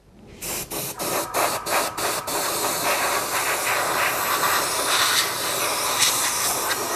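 Airbrush spraying: a string of short spurts of air, then a steady hiss lasting several seconds.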